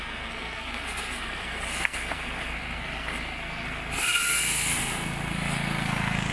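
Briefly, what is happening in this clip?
Diesel engine of a HOWO cement bulk tanker truck running on a muddy road.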